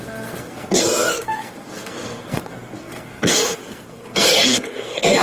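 A man coughing close up: one cough about half a second in, then three more in quick succession in the second half.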